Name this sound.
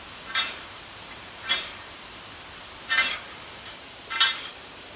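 breathing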